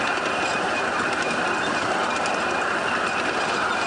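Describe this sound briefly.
Miniature steam locomotive running along its track, heard close up from aboard the train, with a steady dense noise of the engine and the wheels on the rails.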